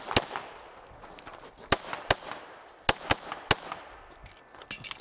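STI Trojan pistol firing in quick pairs, about seven sharp shots each followed by a short echo. A few fainter cracks come near the end.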